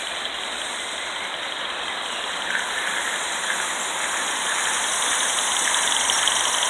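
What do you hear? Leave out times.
Gauge 1 live-steam model locomotive running with its coaches on the garden track.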